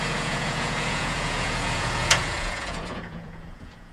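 Cummins 5.9 12-valve turbo diesel boat engine idling steadily. A single sharp click comes a little over halfway through, and then the engine sound dies away.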